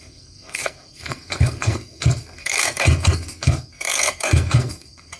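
Recoil starter of a Maruyama BC32A 32cc two-stroke brush cutter being pulled several times, the cord rasping and the starter pawls ratcheting as the primed, choked cold engine turns over without firing yet.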